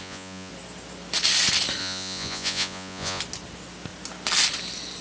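Aerosol spray can with a straw spraying light lubricant onto the stones of a cylinder hone set in a small-engine cylinder, wetting them so the bore isn't honed dry. There is a hiss about a second in and a shorter one near the end, with a few light metallic clicks in between.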